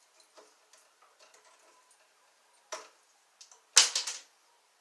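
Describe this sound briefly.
Clicks and snips of red-handled wire strippers working electrical wire at a metal junction box. Light clicks and taps are scattered throughout.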